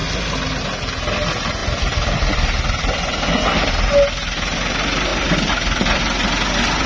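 Toyota Dyna dump truck's diesel engine running steadily under load as the truck climbs a slippery mud track, with a brief short tone about four seconds in.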